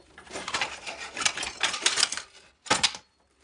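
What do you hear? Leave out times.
Rapid metallic clicking and clattering of hand tools and steel parts while the handlebar, speedometer and front fork of a Riga 12 moped are unbolted. It comes in bursts.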